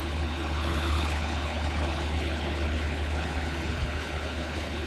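Steady low background hum with an even hiss, unchanging throughout; no distinct event.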